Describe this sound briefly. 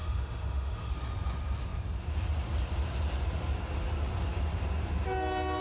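Buffalo & Pittsburgh Railroad freight train's diesel locomotives and cars running past, a low rumble that grows steadily louder.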